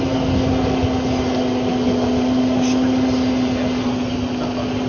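Radio-controlled ESM Beaver scale model airplane's motor and propeller droning at a steady pitch in flight.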